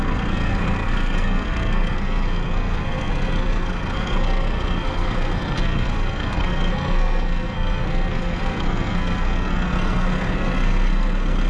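Tractor diesel engine running steadily while the tractor drives along, heard from inside the cab.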